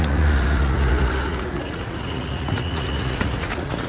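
Open safari game-drive vehicle's engine running as it drives off-road through the bush. The low engine note is strongest in the first second or so, then eases.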